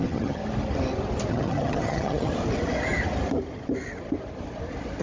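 Several sharp knocks as a heavy curved fish-cutting knife chops down onto a wooden chopping board, over a steady low vehicle engine rumble.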